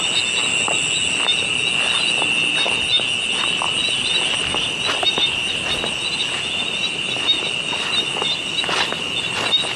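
Night chorus of insects in a rice field: a steady high-pitched trill with a faster pulsing call above it. Irregular light crackles and ticks of footsteps through dry grass on the field bank.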